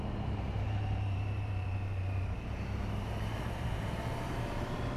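2024 Triumph Street Triple RS's 765 cc inline-three engine running under way at a steady cruise, its note shifting slightly in pitch a couple of times, over continuous wind rush heard from inside the rider's helmet.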